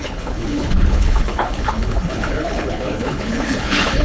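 A bird cooing softly, with faint street murmur. About a second in, a sudden low thump turns into a rumble.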